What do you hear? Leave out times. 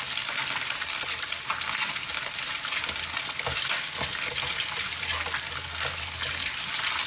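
Eggs frying in hot oil in a nonstick pan, sizzling and crackling steadily with frequent sharp pops, while a spatula scrapes and taps through the pan moving the eggs.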